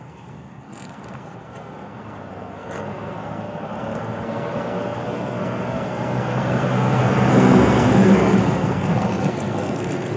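A motor vehicle passing by: its engine grows steadily louder, peaks about eight seconds in, then fades.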